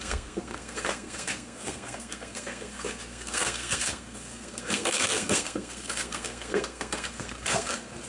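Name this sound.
plastic wrap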